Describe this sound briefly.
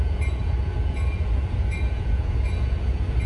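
Vintage diesel locomotives running, a heavy low rumble throughout.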